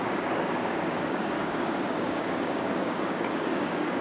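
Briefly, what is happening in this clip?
Hot-air balloon's propane burner firing, a loud steady rushing noise.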